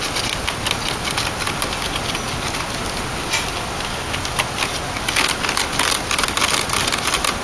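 Short, quick scratchy clicks on a sisal-covered scratching ramp, a scattered group about half a second in and a denser run over the last couple of seconds.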